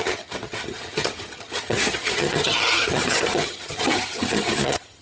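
Foam board pieces of a model fuselage being handled on a wooden workbench: irregular squeaky rubbing, crackling and light knocks. The sound cuts off abruptly near the end.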